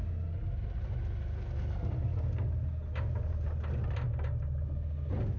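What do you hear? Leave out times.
Garbage truck compacting trash in its hopper: repeated cracks and snaps of material breaking under the packer, over the truck's steady engine hum.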